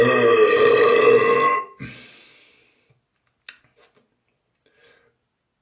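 A man's loud, long burp of nearly two seconds from chugged soda, followed by a breathy exhale and a few faint clicks.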